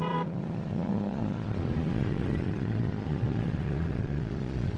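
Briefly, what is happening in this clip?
Cruiser and touring motorcycles riding past one after another at parade pace, engines running loud and steady.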